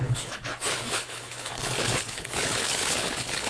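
Plastic crinkling and rustling as a pack of soft plastic penny sleeves for trading cards is handled, growing denser and louder in the second half.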